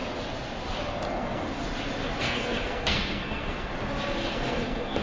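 Chalk writing on a blackboard: short scratching and tapping strokes as a word is written. Under it runs a steady rumbling room noise.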